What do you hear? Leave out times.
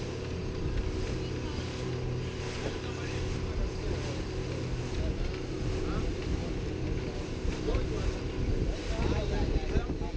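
Boat engine running steadily.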